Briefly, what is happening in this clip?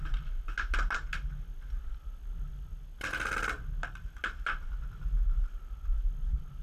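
Paintball markers firing.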